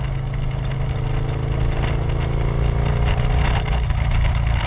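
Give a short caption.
Victory motorcycle's V-twin engine running at speed under a steady rush of wind over the microphone.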